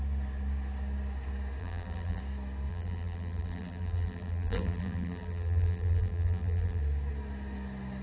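Bobcat 763 skid-steer loader's diesel engine running steadily while it raises its bucket over a dump truck, with one sharp clank about four and a half seconds in.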